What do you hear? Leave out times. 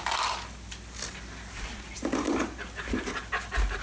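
Airedale terrier puppy panting, with scattered knocks of paws and plastic as it steps on and off an upturned plastic stool and bucket.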